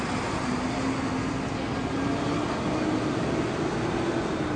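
Busy city street traffic with a heavy vehicle's engine droning, rising slowly in pitch as it pulls away and easing off near the end.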